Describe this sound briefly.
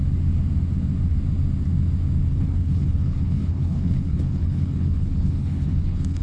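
Steady low rumble of road and engine noise from a vehicle travelling at motorway speed.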